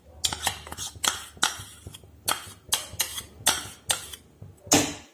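Metal spoon scraping and clinking against a ceramic bowl in quick repeated strokes, about two a second, as the last of the sweetened condensed milk is scraped out into the pan; the loudest stroke comes near the end.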